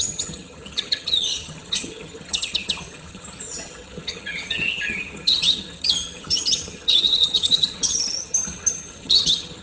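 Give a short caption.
Caged chestnut-capped thrush (anis kembang) singing a long, nearly unbroken run of quick, varied high chirps and whistled phrases.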